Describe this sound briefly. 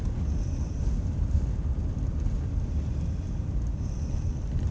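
Steady low rumble of a car driving slowly on an icy, snow-covered highway, heard from inside the cabin.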